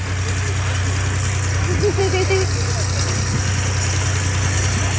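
Steady low drone of the engine pulling the hayride wagon, with faint voices now and then.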